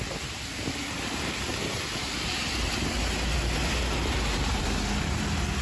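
Buses passing close on a wet road: engine rumble and tyre hiss on rain-soaked asphalt, growing louder as a green city bus goes by about halfway through.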